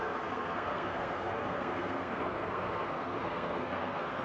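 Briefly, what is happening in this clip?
McDonnell Douglas MD-80's rear-mounted Pratt & Whitney JT8D turbofan engines at takeoff thrust: a loud, steady rushing jet noise that does not change.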